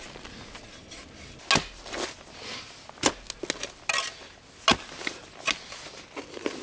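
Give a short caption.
A spade digging into turf and soil.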